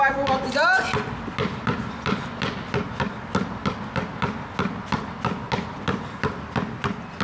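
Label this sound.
basketball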